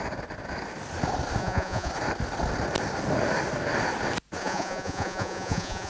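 Chalkboard being wiped with a duster: a continuous scrubbing swish with low thumps and rustling. The sound drops out for a moment about halfway.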